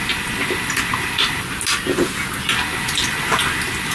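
Irregular small wet clicks and smacks of lips and tongue from people tasting soda; the loudest comes a little under two seconds in.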